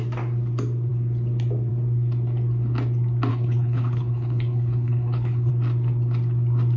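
A person biting into and chewing a pickle topped with chicken salad: irregular small crunches and clicks of chewing over a steady low hum.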